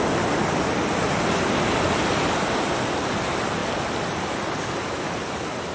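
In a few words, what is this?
ocean waves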